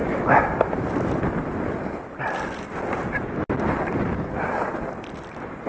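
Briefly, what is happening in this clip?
Wind buffeting a helmet-mounted camera's microphone while skiing downhill, mixed with the hiss of skis through snow.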